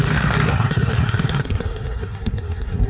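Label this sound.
motorcycle engine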